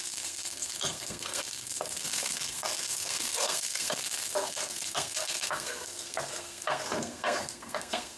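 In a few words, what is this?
frying pan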